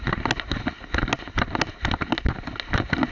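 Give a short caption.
Rubbing and knocking on the microphone of a camera strapped to a dog's head as the dog rolls and moves in the grass: dense crackling and clicking of fur and grass against the camera.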